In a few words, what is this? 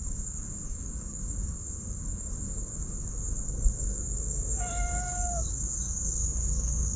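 cat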